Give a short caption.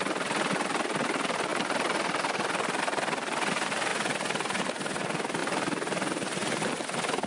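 Helicopter engine and rotor noise heard from on board, loud and steady, as the helicopter comes down to land.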